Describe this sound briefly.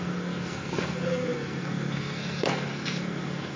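Tennis rally on a clay court.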